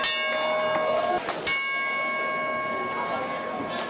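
A metal round bell struck several times, each strike ringing on with a steady clanging tone; the last strike comes about one and a half seconds in and rings to near the end. Crowd chatter runs underneath.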